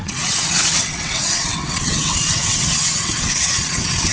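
Hand-cranked ice shaving machine shaving a block of ice: the ice grinding over the blade makes a steady, harsh scraping hiss that starts a moment in.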